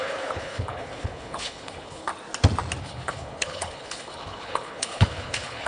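A table tennis rally: the celluloid ball clicks sharply off the table and the rackets in a quick back-and-forth, with two heavier thuds among the clicks. Crowd applause dies away at the start.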